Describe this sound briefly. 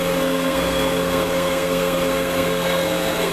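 Industrial air compressor running steadily: a loud, even machine noise with a few steady whining tones.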